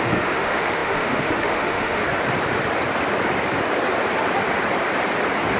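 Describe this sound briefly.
Steady rush of a creek's flowing water.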